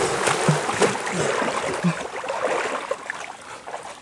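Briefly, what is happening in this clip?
A person swimming front crawl, arm strokes splashing loudly in the water.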